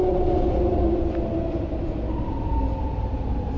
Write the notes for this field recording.
Delirious from an early morning flight, heading to the Ashby stop from the San Francisco airport.